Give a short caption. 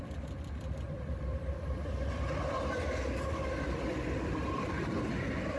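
A Canadian Pacific freight train passes at speed.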